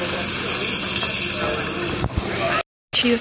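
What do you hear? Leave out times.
Building-site sounds during a concrete slab pour.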